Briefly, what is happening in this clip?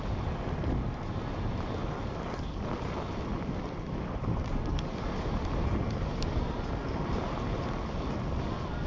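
Wind rushing over the microphone at speed, mixed with the steady rumble of a mountainboard's pneumatic wheels rolling over a gravel dirt trail.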